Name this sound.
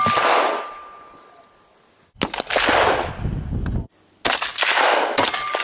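rifle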